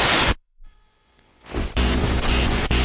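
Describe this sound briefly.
Loud hiss of static from an analog FPV video receiver that has lost the quadcopter's signal.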